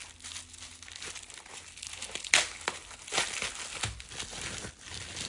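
Packaging crinkling and crackling in irregular bursts as a nail polish bottle is unwrapped, with one sharper snap near the middle.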